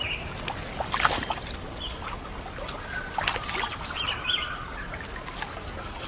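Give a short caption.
Outdoor river ambience: scattered short, high chirping calls over a steady hiss of water, with a few sharp splashes or knocks.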